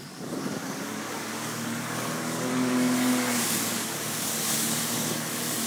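Sea-Doo RXP personal watercraft engine speeding up under throttle, growing louder to a peak about two and a half seconds in and then holding steady, with water rushing and splashing against the hull.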